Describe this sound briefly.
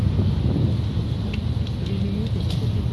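Steady low rumble of street traffic and idling vehicle engines, with wind on the microphone.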